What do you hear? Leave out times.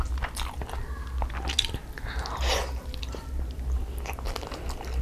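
Close-miked chewing of tandoori chicken: a steady run of wet mouth clicks and smacks.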